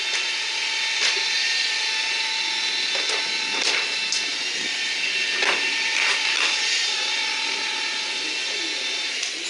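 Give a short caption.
Hand tools working on metal as an outboard motor is fitted to a boat's transom.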